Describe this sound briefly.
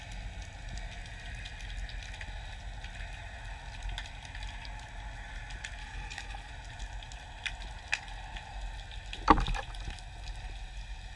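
Underwater ambience as picked up by a diver's camera.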